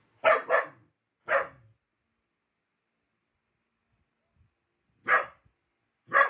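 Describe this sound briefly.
Dachshund barking at a baby gate to be let out.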